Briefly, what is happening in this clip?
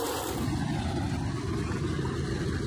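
Tubewell water gushing from a pipe into a concrete tank and rushing along an irrigation channel.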